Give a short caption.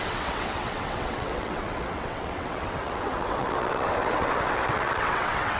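Small waves washing in along the shore, with wind rumbling on the microphone.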